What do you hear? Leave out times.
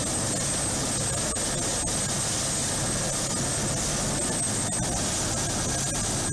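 Military helicopter on a ship's flight deck running with its rotor turning.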